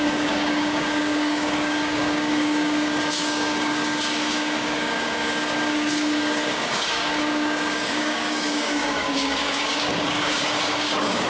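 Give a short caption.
Front-loader garbage truck's hydraulics working at raised engine revs, a steady whining hum that drops and rises in pitch several times as the packer panel compacts cardboard in the hopper.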